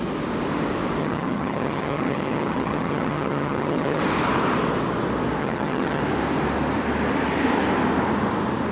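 Road traffic on a busy multi-lane road: cars and trucks driving past with a steady rush of tyre and engine noise, swelling as vehicles go by, around halfway and again near the end.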